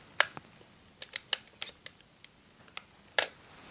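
Small, sharp clicks and taps of a reusable tonometer head being handled and seated in the holder of a Perkins hand-held applanation tonometer. There are about ten, scattered irregularly, with the sharpest one near the end.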